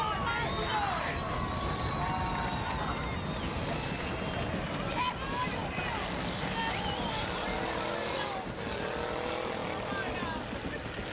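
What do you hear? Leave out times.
Engines of the figure-8 race cars towing trailers, running and revving up and down around the dirt track, over the steady chatter of a grandstand crowd.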